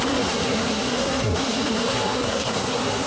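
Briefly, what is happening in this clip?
A dense mass of wild honeybees buzzing steadily around their opened nest.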